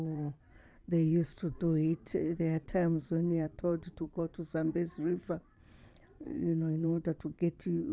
Residence of Chiefteness Mwenda, Chikankata, Zambia - Belonging comes natural with the sound of the drums from the Valley…
Chiefteness Mwenda was a baby girl of three at the time of the forced removal; but her father came from the valley, and the memory of the forced removal and resettlement of the Tonga people and, of the Tonga culture and tradition was very much present in the family when Eli Mwiinga was growing up... in this part of the interview, i encourage Chiefteness Mwenda to tell us a little more what the presence of this history means to her...
the entire interview with the Chiefteness is archived here:
Southern Province, Zambia, 4 September 2018